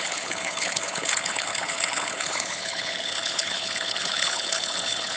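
Engine-driven water pump running steadily, with water gushing out of its outlet pipe onto sand.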